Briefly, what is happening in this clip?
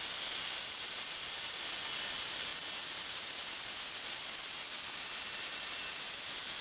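Vacuum cleaner running as dust extraction beside a DIY CNC milling machine whose spindle is cutting a pocket into a pine board: a loud, even rush of air with a faint high whine over it.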